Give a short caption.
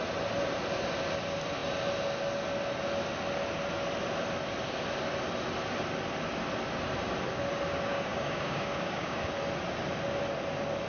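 Airliner jet engines running at taxi power, a steady hum and whine.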